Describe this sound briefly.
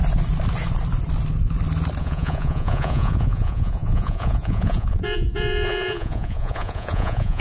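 Plastic toy tractor-trailer carrying a toy road roller, dragged on a string over gravel: its wheels roll and crunch over small stones, with many small clicks over a low rumble.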